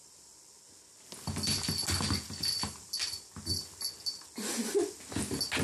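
Welsh Corgi puppy in dog shoes scrambling on a wooden floor, starting about one and a half seconds in: a quick run of clattering, scuffing steps, with a short whine about five seconds in.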